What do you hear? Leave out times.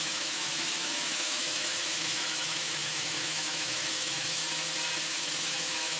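Handheld angle grinder with a flap disc grinding and sanding a carved wooden vase: a steady high motor whine over the rasp of abrasive on wood.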